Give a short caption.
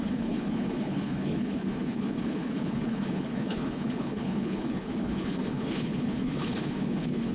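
Paper cases crinkling in short bursts while falafel is crumbled into them by hand, over a steady low hum.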